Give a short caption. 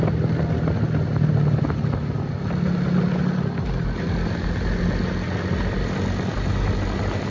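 Motorcycle engine running under way, its pitch shifting up and down several times with the throttle, over a steady rushing noise.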